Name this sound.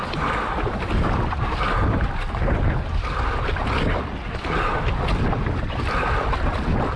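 paddle strokes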